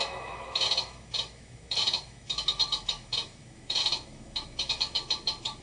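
Sound-decoder recording of a Class 59's EMD diesel engine playing through a model locomotive's small speaker. The engine drone dies away about half a second in. A series of short hisses follows in quick, irregular succession.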